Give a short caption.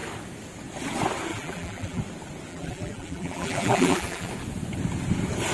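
Small waves washing up on a sand beach.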